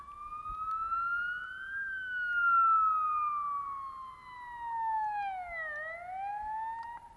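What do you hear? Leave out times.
Emergency vehicle siren wailing, its pitch sweeping slowly down.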